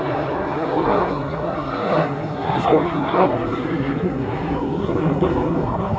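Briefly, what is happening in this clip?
Twin electric motors and propellers of an E-flite EC-1500 radio-controlled cargo plane making a pass.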